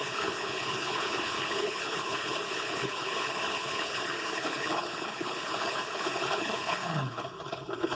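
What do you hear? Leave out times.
Countertop blender running, blending chunks of pineapple, melon and ice in juice.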